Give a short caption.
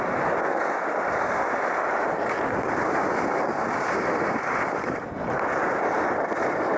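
Steady rush of wind over the microphone of a camera worn by a downhill skier, mixed with skis scraping over groomed snow.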